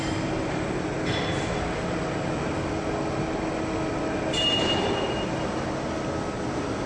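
Assembly-line conveyor and factory machinery running with a steady mechanical hum, broken by three short high squeaks, the loudest about four and a half seconds in.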